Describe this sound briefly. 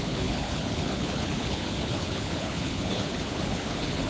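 Steady rush of river water pouring through a sluice gate on a weir, with faint voices in the distance.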